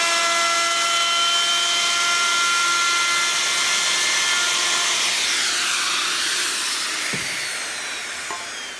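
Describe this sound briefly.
Dongcheng electric plunge router running and cutting a slot in a wooden board.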